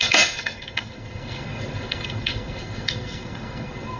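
Handheld staple gun firing once, a sharp double clack a quarter-second in, as it drives a staple through shower-curtain fabric into a wooden canvas frame. A few faint ticks follow.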